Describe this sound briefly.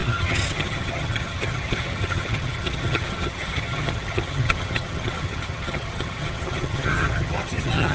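Wind buffeting the microphone over the steady wash of water along the hull of a Scorpion sailing dinghy under way.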